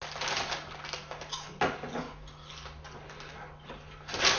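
Crinkly plastic potato-chip bag rustling irregularly as a hand rummages in it, over a steady low hum, with a louder burst of noise near the end.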